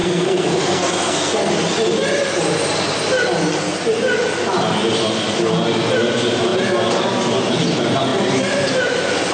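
Electric 13.5-turn brushless RC touring cars racing on an indoor carpet track, their motors whining high and rising and falling as they pass. The whine sits under a steady hum of voices that carries through the hall.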